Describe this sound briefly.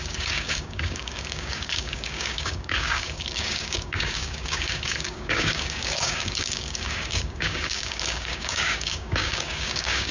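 A hand kneading soft bakpia dough in a plastic bowl.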